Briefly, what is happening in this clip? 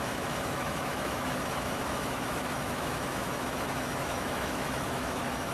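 Ship's original 1964 main diesel engine running, a loud, steady engine-room din.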